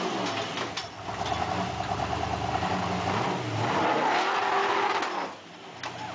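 Propane-fuelled 396 V8 (12:1 compression, roller valvetrain) of a rock-crawler buggy revving hard under load as it climbs a rock ledge, the engine note rising and falling in two long pulls. The second pull, about three and a half seconds in, is the loudest, then the engine drops back to a lower, lighter note.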